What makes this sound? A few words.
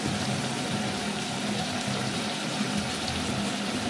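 boiling pot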